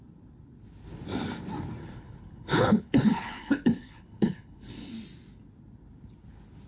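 A man coughing: a long breath in, then a fit of about five harsh coughs in quick succession, then a breath out.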